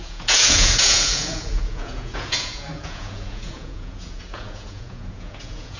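Steel longsword blades clashing twice in quick succession, about half a second apart, each strike ringing out and fading, followed by a lighter clash a couple of seconds in.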